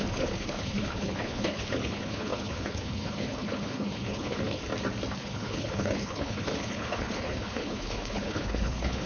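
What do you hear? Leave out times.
Steady rain falling on foliage.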